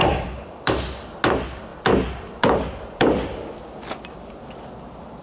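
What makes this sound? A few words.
hammer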